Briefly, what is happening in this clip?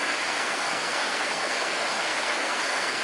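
Small forest stream running over rocks in shallow cascades: a steady, even sound of flowing water.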